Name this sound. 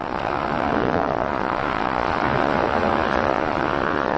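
traffic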